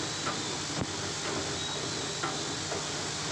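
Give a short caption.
Automatic camphor tablet pouch packing machine running: a steady mechanical hiss and hum with faint, regular clicks.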